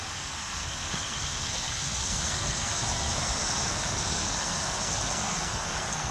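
Steady high-pitched buzzing of cicadas in the trees, over a low rumble.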